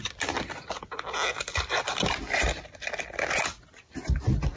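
Packaging being torn and crinkled by hand while unwrapping a small charging cable, in a quick run of rustles and clicks. A short pause near the end, then a few soft knocks.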